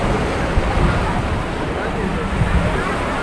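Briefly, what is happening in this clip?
Small sea waves washing onto a sandy beach in a steady wash of surf, with faint chatter from a crowd of bathers.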